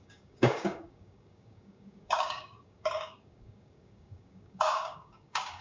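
Nitrile gloves being pulled on: five short rustling snaps, the first about a second in, the rest in two pairs.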